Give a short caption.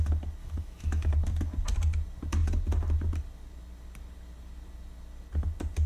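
Rapid typing on a laptop keyboard while writing a message.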